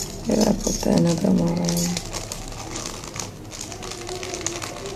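Clear plastic jewellery packaging crinkling and rustling as it is handled.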